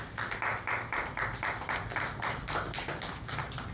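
Applause: hands clapping at a steady rate of about four claps a second, tailing off near the end.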